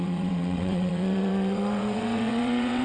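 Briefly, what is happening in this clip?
Superbike engine heard from the bike itself under race conditions.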